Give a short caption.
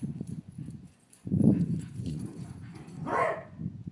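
Dogs barking while playing and chasing.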